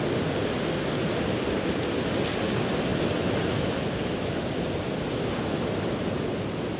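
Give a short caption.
Ocean surf ambience: waves washing on a shore as a steady, even hiss with no single breaker standing out.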